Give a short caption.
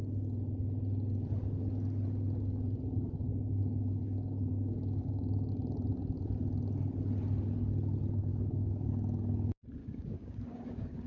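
Low, steady engine drone at a constant speed.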